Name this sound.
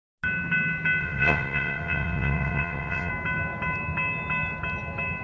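crossing bell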